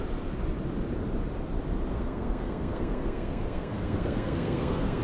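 Steady rush of surf washing up on the beach, with wind buffeting the microphone.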